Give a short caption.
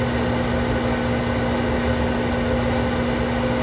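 Microwave oven running: a steady hum with a constant low tone over fan noise.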